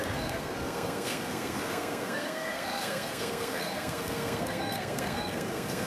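Whites TDI pulse-induction metal detector sounding through its speaker as the coil is swept: a steady tone broken by a series of tones that rise and fall in pitch as targets pass under the coil. Waves wash in the background.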